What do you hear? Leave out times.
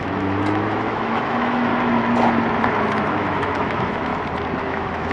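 McLaren supercar's twin-turbo V8 running at low speed as the car rolls slowly along, a steady low engine note that rises and falls slightly in pitch.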